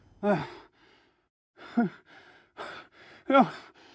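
A man breathing hard with exertion: three falling, groaning exhales spaced about one and a half seconds apart, with rasping breaths in between.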